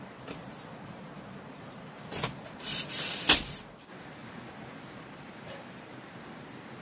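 Bamboo and leaves handled by hand: scattered clicks, rustling, and a sharp knock about three seconds in, the loudest sound. After that, a steady forest background, with a thin, high insect note held for about a second.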